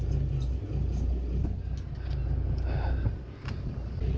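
A low steady rumble, with a few faint clicks and scrapes of a fillet knife working a pollock on a plastic cutting board.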